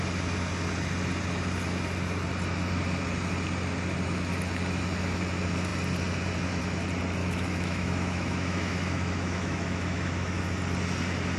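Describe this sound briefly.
A steady low mechanical hum at two constant pitches, an octave apart, over an even hiss, unchanging throughout.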